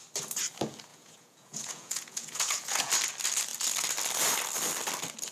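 Cellophane wrapper of a basketball card pack crinkling as it is torn open and peeled back by hand: a few small clicks at first, then steady crackling from about one and a half seconds in.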